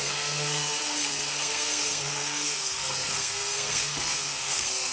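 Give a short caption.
Electric power sander running hard against the bus floor, a loud steady grinding hiss over a motor hum whose pitch wavers as the tool is pressed into the surface and eased off.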